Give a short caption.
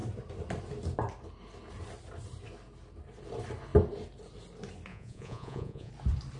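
Latex rubber suit rubbing and creaking as the wearer shifts about on hands and knees on a rubber floor mat, with several thumps of gloved hands and knees.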